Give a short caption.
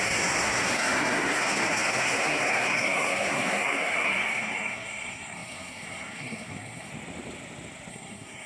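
Freight train of autorack cars rolling past at close range: a loud, steady rush and clatter of steel wheels on rail.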